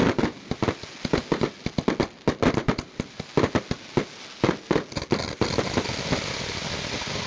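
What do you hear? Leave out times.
Consumer fireworks finale.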